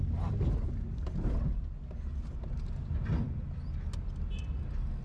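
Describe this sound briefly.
Car engine heard from inside the cabin as the car pulls away and drives slowly.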